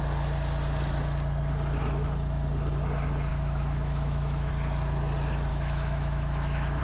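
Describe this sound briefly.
Petrol engine of a high-pressure drain jetter running steadily under load.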